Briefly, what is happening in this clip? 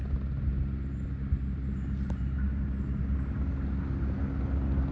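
Helicopter running steadily, a low droning hum that grows slightly louder.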